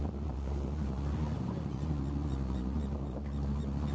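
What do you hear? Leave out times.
Fishing boat's engine running steadily under way, with the wake churning behind the boat and wind buffeting the microphone.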